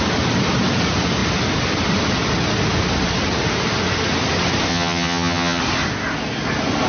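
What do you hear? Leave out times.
Istobal M'Start rollover car wash scrubbing a car with its rotating brushes under water spray: a steady rush of spraying water and slapping brush bristles.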